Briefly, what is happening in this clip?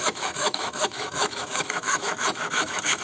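Sawing through wood in quick, regular strokes.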